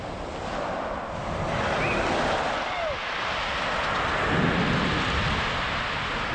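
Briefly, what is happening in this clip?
Sea waves breaking on a pebble beach.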